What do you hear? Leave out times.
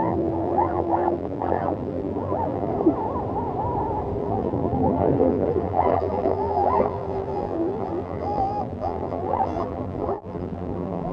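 Electric motors and gear drivetrains of Axial SCX10 scale RC rock crawlers whining as they creep over rock, the pitch wavering up and down with the throttle, with a few short held tones.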